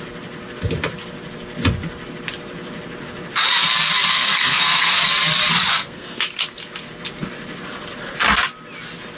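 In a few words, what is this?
power drill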